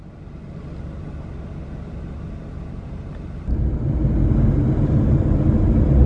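Low rumble of a moving taxi, with road and engine noise. It is quiet at first and turns louder and heavier about three and a half seconds in.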